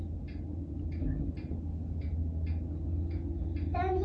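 Steady low hum of a compact tractor's engine as it plows snow, with a light, regular ticking about twice a second over it.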